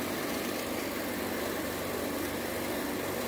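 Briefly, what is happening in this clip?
Branch chopper driven by a 2 HP (1500 W) electric motor, running loud and steady while leafy green branches are fed in and shredded.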